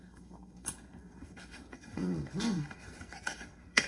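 A knife and fork clicking and scraping on a plate as French toast is cut, with a short hummed "mm" voice sound in the middle.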